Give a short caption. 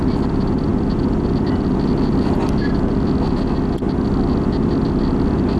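Steady running noise heard inside a moving diesel railcar: a constant low rumble of wheels on the rails and the engine, with a faint high hum and a few light clicks.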